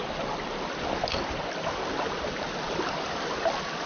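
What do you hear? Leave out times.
Small trout stream running steadily.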